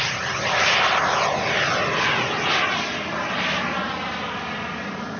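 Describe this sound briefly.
Black Horse Viper XL RC jet's 100 mm WeMoTec Midi EVO electric ducted fan at high power during fast passes.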